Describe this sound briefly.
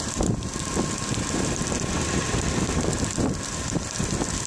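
Dry prairie grass burning in a prescribed fire: a dense, steady crackling of the flame front, with wind on the microphone.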